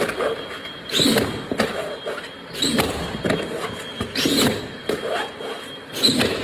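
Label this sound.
rug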